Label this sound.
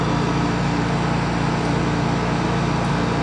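machine hum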